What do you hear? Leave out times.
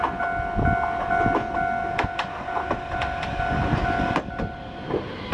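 Red Aitram low-floor tram passing close by on the track, wheels clicking over the rail joints over a low rumble.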